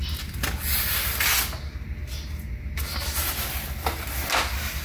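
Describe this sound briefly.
A sheet of sublimation transfer paper is peeled and lifted off a freshly pressed towel: scattered paper rustles and crinkles.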